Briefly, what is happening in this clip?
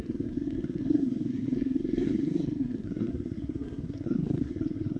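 KTM dirt bike engine heard up close, revving up and down over and over as the throttle is opened and closed through the gears, with a few brief drops where it comes off the throttle.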